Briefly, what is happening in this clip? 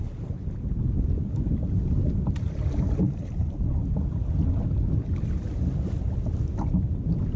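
Wind buffeting the camera microphone with a steady low rumble, over the occasional splash and drip of kayak paddle strokes in the water.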